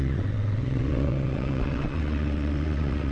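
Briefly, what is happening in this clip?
Honda Africa Twin CRF1000's parallel-twin engine running while the bike is ridden, its pitch rising and falling as it speeds up and slows. Wind rushes over the microphone.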